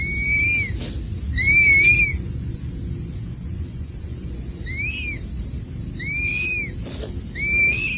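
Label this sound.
eagle chick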